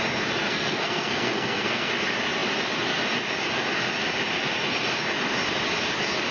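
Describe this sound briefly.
Boeing 737-300's CFM56-3 turbofan engines running steadily at ground idle, a constant high whine over a loud rushing noise with no spool-up or change in pitch.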